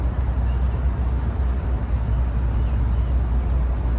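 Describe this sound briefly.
Steady rushing noise of a river with rapids upstream, under a constant low rumble.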